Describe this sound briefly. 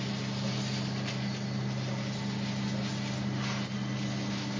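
8-head ampoule filling machine running: a steady hum with continuous mechanical rattling from its moving parts.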